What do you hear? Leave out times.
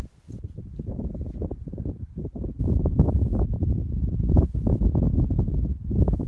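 Wind buffeting the microphone.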